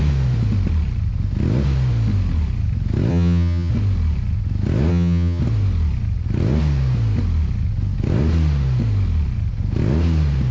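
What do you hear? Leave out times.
BMW R1200RT horizontally opposed twin-cylinder (boxer) engine breathing through its factory Akrapovic silencer, free-revved at standstill.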